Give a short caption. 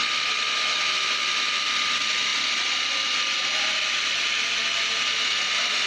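CNC woodworking router with spindle and boring head running, giving a steady high whine over a hiss of machine noise.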